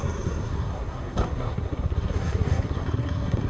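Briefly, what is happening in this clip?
Motorcycle engine running steadily while riding: a low drone under a constant rush of road noise.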